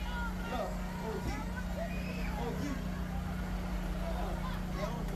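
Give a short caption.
Crowd chatter from many voices over a steady low engine drone from the tractor towing a parade float.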